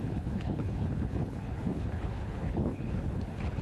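Wind buffeting the microphone: a loud, gusty low rumble that rises and falls throughout, with a few faint clicks.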